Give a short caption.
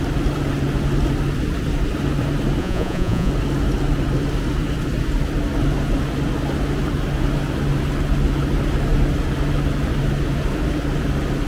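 Motorboat engine running at a steady speed, a low even drone.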